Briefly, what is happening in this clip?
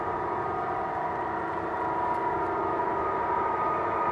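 Sound unit of a G-scale model SD40-2 diesel locomotive playing a steady diesel engine drone that grows gradually louder as the train approaches.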